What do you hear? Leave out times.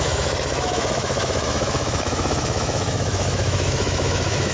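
Ka-52 attack helicopter with coaxial rotors making a low pass: loud, rapidly pulsing rotor noise with turbine noise underneath, sweeping in pitch as it goes by.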